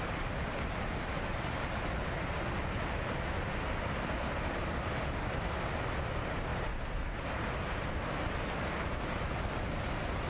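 Heavy storm surf breaking over rocks as a steady, continuous rush, with wind buffeting the microphone and making a low rumble.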